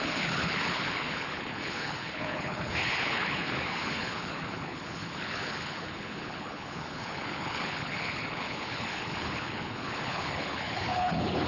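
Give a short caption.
Steady noisy ambience of an indoor ice hockey rink during play.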